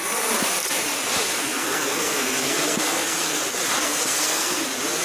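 Wind blowing hard across the camera microphone: a steady rushing noise, with a couple of faint knocks about a half and two and a half seconds in.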